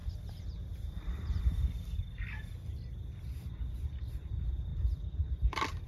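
An African elephant calf chewing a whole sweet potato with her molars, with a single sharp crunch about five seconds in. Under it a steady high insect trill and a low rumble run on.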